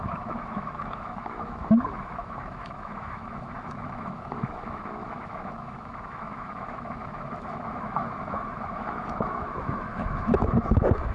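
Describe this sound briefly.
Muffled, steady water noise picked up by a camera held underwater.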